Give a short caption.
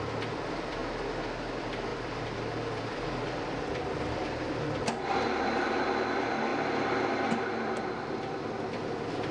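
Van Norman milling machine running under power: a steady motor and gear drone.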